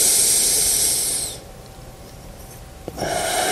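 Slow, deep breaths close to a clip-on microphone, during a back-rib breathing exercise. One long, airy breath fades out about one and a half seconds in, and after a short silence another slow breath begins about three seconds in.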